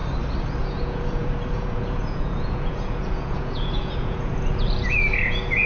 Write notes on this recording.
Persistent birdsong is met with a loud humming of a truck in the background. The truck drives off, and as if taking a birdsong with it, we're left with more quiet soundscape. Recorded with ZOOM H5.